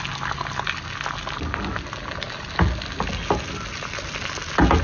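Beaten egg frying in hot oil in a frying pan: a steady crackling sizzle with scattered small pops. A louder knock comes about three seconds in, and a few more come near the end.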